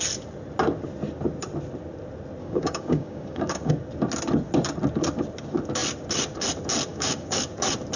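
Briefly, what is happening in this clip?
Hand ratchet with a socket on an extension clicking while undoing a 17 mm seat-belt anchor bolt. A few scattered knocks and clicks come first.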